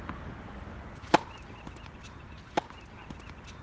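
Two sharp tennis ball impacts on an outdoor hard court, a loud one about a second in and a much weaker one over a second later.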